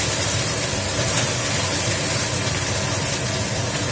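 Kitchen range hood fan running with a steady whooshing hum, over a pan of carrots cooking in a little water on the gas stove.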